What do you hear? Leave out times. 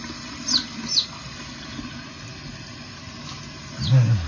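Faucet running steadily into a sink while a baby chick is rinsed under the stream. Over the water the chick gives short, high, falling peeps in several small clusters.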